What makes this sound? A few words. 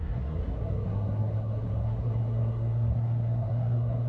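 tow vehicle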